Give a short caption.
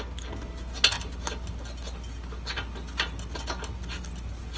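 Spark plug being unscrewed by hand from a Predator 212cc engine, giving irregular light metallic clicks and ticks as fingers turn it and the threads work loose.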